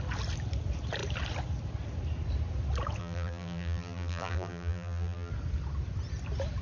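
Water sloshing and splashing in short, irregular bursts over a steady low rumble, as a fishing net is worked in shallow water.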